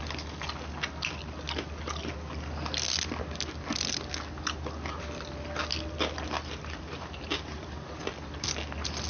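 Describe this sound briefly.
Two people chewing and crunching food close to the microphone, with scattered short crackles and bites.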